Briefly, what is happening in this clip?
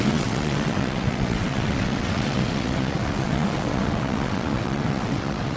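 Heavy ocean surf breaking, a steady rushing wash of water with wind rumbling on the microphone.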